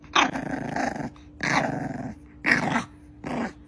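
Bulldog puppy growling in four short bursts, each under a second long, over a faint steady hum.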